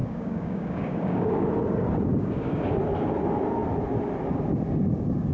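Electric locomotive approaching along the track: a rumble of wheels on rails that swells towards the middle, with a steady electric hum over it.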